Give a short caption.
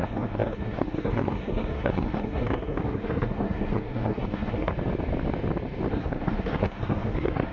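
Rajdhani Express passenger train running at speed, heard from an open coach door or window: a loud, steady rush of wind mixed with the rumble of wheels on the rails.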